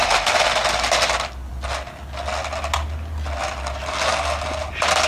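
Small toy RC stunt car driving on a concrete driveway: its electric motor, gears and plastic wheels make a hissing whir that comes in stretches with short gaps, with a few sharp clicks.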